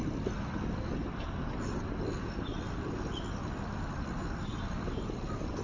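Steady low rumbling noise of riding a bicycle: wind on the microphone and tyres rolling on a paved cycle path, with a few faint high chirps.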